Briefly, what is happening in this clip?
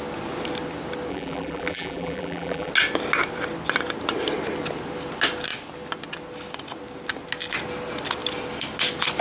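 Hard plastic clicking, ticking and snapping as a small plastic power-adapter case is worked apart with pliers.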